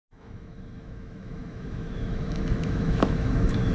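Outdoor background noise fading in from silence: a low rumble with a faint steady hum, growing louder, and a few light clicks about three seconds in.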